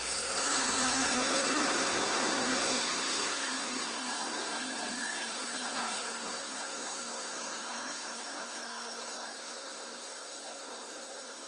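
Power tool motor winding down: a whine of several tones that slowly falls in pitch and fades. Near the end there is a short hiss as a gas cylinder valve is turned.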